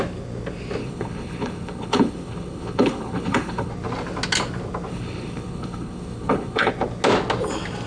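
Scattered faint clicks and taps of a quarter-inch nut driver working the screws that hold a plastic freezer drawer glide to the liner, as the two mounting screws are unthreaded, with one sharper click near the end.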